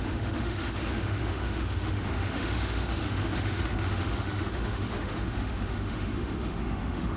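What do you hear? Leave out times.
Powerboat engines idling at low speed, a deep, steady engine sound that grows a little louder.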